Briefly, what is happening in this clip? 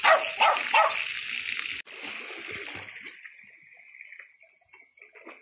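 Water gushing steadily onto a pool step.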